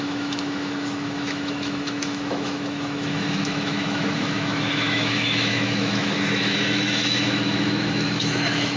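A steady mechanical hum, joined about three seconds in by an engine drone with a faint high whine that swells and then holds. A few faint clicks are heard.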